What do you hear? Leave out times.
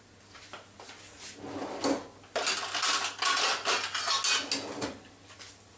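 Kitchen utensils and dishes clinking and clattering.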